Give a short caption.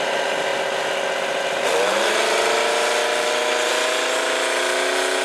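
The Detroit Diesel 12V92 two-stroke V12 of a Rite 750 Earthquake tractor, working under load while pulling a 20-bottom moldboard plow.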